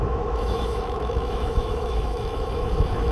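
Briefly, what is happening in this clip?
Wind rushing over the microphone and the running noise of a road bike on asphalt, with a low rumble and a steady hum.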